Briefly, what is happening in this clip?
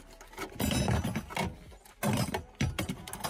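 Rapid, irregular clicks and knocks of a fuel pump module's locking ring being turned off by hand and the module's fittings being handled, with rubber-glove rubbing.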